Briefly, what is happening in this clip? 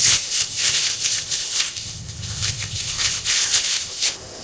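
Footsteps crunching through dry leaf litter.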